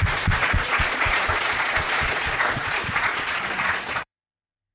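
Audience applauding, which cuts off suddenly about four seconds in.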